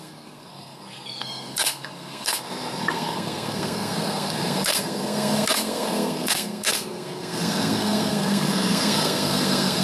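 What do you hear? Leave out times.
Pneumatic brad nailer firing about a dozen times at an irregular pace, sometimes two shots in quick succession, driving nails through a hardwood strip into a plywood base. A steady motor drone runs before the shots begin.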